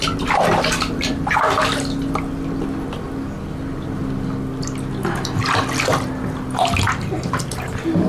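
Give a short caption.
Bathwater splashing and sloshing as a baby plays in a bathtub, in irregular splashes.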